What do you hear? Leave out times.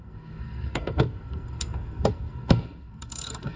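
Stanley hand ratchet and socket handled against metal: a series of separate sharp metal clicks and taps as the socket is snapped on and fitted.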